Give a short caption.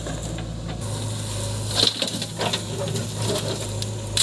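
Diesel engine of a JCB 3DX backhoe loader running steadily at work. Several times there is a rattle and thud as soil and stones drop from the bucket into a steel tractor trolley.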